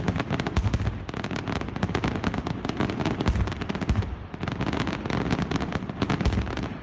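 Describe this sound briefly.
Fireworks display firing a rapid, unbroken barrage.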